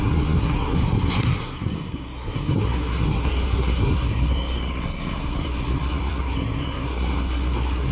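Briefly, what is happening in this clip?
Alstom Coradia LINT 54 diesel railcars rumbling steadily as one pulls out.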